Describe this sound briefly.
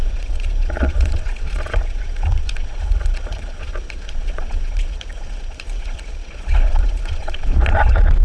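Muffled water noise and handling knocks picked up by an action camera in an underwater housing while a spearfisher swims and handles his catch.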